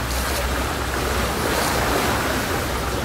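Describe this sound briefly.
Shallow stream flowing with a steady bubbling of water, with a steady low rumble underneath.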